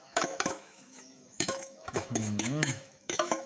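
Metal spoon scraping and clinking against stainless steel bowls as chopped herbs are scooped from one bowl into the other. It comes as a string of sharp clicks and scrapes.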